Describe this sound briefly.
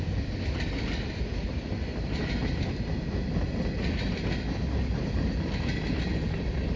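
Freight cars of a long CN train rolling past: a steady rumble of steel wheels on rail, with a repeated clickety-clack as the wheels cross rail joints.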